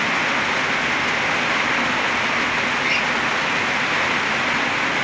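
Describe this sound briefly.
Steady rain falling, an even hiss with drops splashing through the wire mesh of a wooden aviary.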